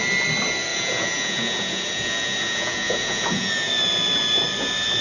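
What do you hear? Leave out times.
Electric fishing reel winding in line under load from a hooked fish: a steady motor-and-gear whine that wavers slightly in pitch, with scattered clicks.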